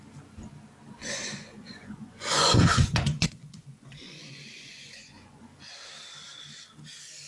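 A man breathing hard through his mouth in frustration, with a loud breathy outburst about two and a half seconds in, then three long, drawn-out breaths.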